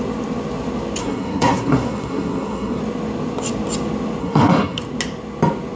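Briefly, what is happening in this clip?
A metal fork and spoon knock and scrape against a frying pan as rice noodles are tossed and mixed in it.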